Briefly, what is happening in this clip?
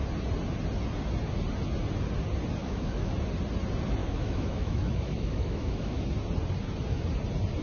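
Steady rushing of a muddy waterfall in heavy flood.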